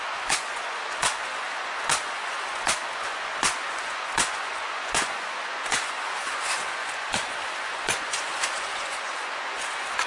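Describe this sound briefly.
Hatchet chopping a branch.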